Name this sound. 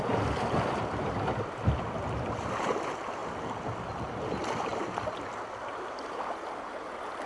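river water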